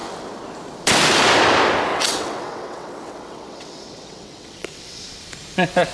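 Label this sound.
shotgun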